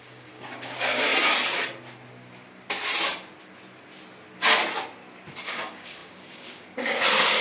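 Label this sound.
rubbing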